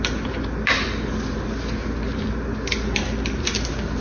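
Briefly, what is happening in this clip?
Hand tools on an engine: scattered clicks and knocks of a ratchet and metal parts as T30 Torx bolts are loosened and taken out.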